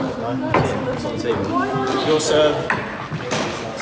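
Table tennis ball struck with bats during play, two sharp clicks about two seconds apart.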